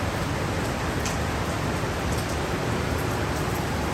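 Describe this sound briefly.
Heavy driving rain: a steady, even hiss of downpour, with a few light ticks of drops striking close by.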